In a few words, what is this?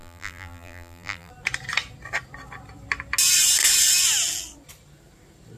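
electric screwdriver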